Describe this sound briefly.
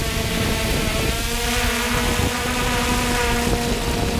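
3DR Solo quadcopter's electric motors and propellers whining steadily, picked up by its onboard GoPro over a low rumble. The pitch wavers a little as the drone manoeuvres.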